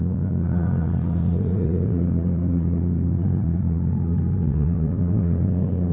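A steady low hum over a constant rumble, even in level with no breaks.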